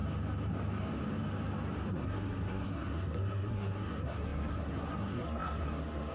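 Passenger train coaches rolling slowly past on the adjacent track: a steady rumble of wheels on rails, with a steady high whine running through it and a few light knocks.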